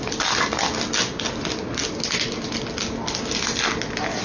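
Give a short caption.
Foil wrapper of a Yu-Gi-Oh! booster pack crinkling and tearing as it is opened by hand, with cards handled and slid out.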